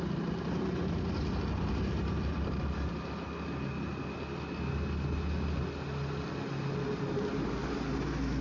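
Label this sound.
diesel engine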